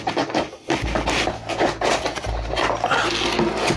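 Packing being handled: a cardboard box pulled out of foam inserts and the lid of a pine wooden case closed, a scatter of light knocks, clicks and scrapes.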